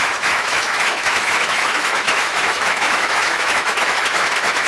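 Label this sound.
applause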